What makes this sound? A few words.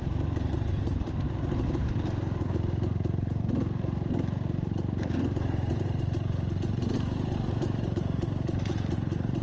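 dirt bike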